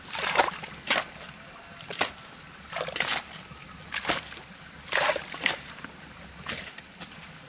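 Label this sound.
shovel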